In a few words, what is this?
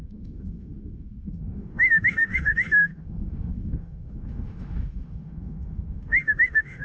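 whistling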